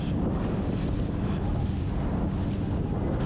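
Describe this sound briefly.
Wind buffeting the microphone on an inflatable banana boat towed at speed, with sea water rushing and spraying along its sides; a steady, loud rush.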